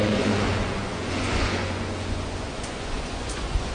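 A steady low hum with soft rustling swells near the start and again at about one and a half seconds.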